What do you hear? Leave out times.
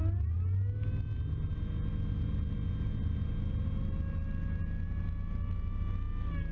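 Mercury Verado outboard driving a bass boat, heard from right at the motor, with a deep rumble under the engine note.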